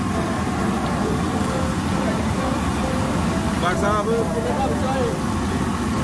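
A steady, loud low rumble with voices talking faintly in the background.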